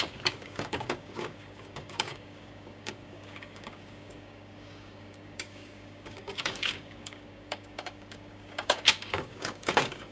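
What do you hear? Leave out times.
Small screwdriver clicking and ticking as Torx screws are backed out of the plastic case of a Commodore Amiga 500 Plus, with irregular clusters of light clacks from the screws and the case being handled, over a steady low hum.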